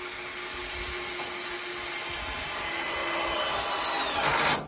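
Electric power drill running steadily. About four seconds in its pitch sags slightly and it gets louder, then it stops abruptly just before the end.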